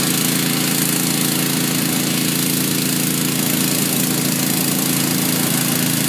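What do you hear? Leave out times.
Sewer jetter's engine running steadily at constant speed, a continuous even drone.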